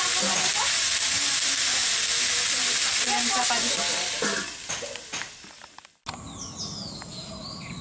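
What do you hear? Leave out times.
Mixed vegetables sizzling in hot mustard oil in a steel wok, with a few sharp crackles.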